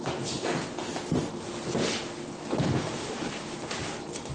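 Plastic spoon stirring fluffy slime made of glue and shaving cream in a plastic tub: soft squishes and a few sharp clicks of the spoon against the tub, the loudest about a second, two seconds and three seconds in.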